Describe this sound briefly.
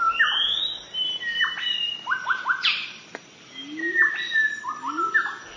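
Wild birds singing.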